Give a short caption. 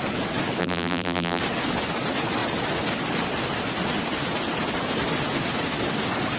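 Waterfall and water cascading over rocks, a steady even rush with no breaks or changes.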